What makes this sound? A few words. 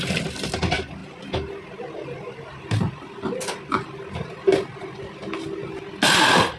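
blender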